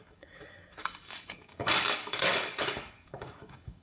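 A tarot deck being shuffled by hand: the two halves riffled and pushed together, heard as a few light clicks, then a louder card rustle near the middle and shorter taps and rustles as the deck is squared.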